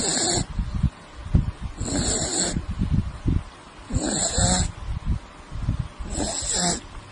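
A wrinkle-faced puppy snoring in its sleep: four rasping snores on the in-breath, about two seconds apart.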